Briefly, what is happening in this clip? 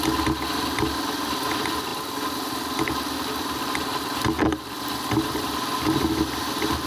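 Royal Enfield Himalayan's single-cylinder engine running steadily while the motorcycle rides on a dirt road. A handful of sharp knocks cut through it.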